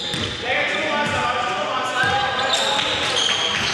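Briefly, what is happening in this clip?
Live basketball game in a reverberant gym: a basketball being dribbled on the hardwood floor, sneakers squeaking and players' voices calling out, all mixed together.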